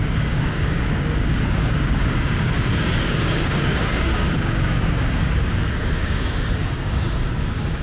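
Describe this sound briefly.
Steady city street traffic: cars and motorbikes passing on the road, a continuous low rumble.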